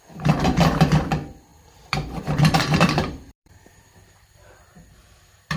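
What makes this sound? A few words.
frying pan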